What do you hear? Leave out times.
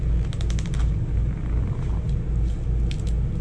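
Plastic packaging crinkling in short sharp clicks as a bag is pulled back from a tray of raw meat, over a steady low hum.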